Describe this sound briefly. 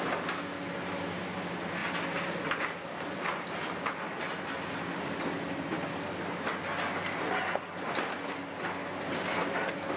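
Doosan DX255LC-5 excavator's six-cylinder diesel running under load with a steady drone, while its demolition grapple clatters and crunches through a pile of concrete and brick rubble with frequent irregular knocks.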